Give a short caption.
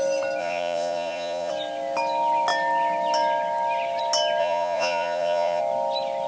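Wind chimes ringing, struck at irregular moments, several tones ringing on and overlapping.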